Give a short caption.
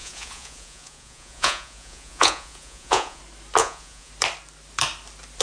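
Fluffy slime being stirred with a spoon in a bowl, with soft sticky crackling.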